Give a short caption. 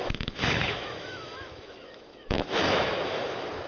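Aerial fireworks firing.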